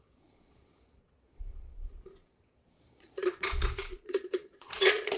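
A low thump, then from about three and a half seconds in two bursts of metal clinking and rattling over a ringing note: a metal cocktail shaker tin and strainers knocking together while the last of a shaken cocktail is double-strained into a glass.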